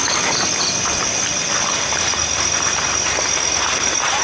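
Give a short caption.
Night insects trilling steadily in a continuous high tone.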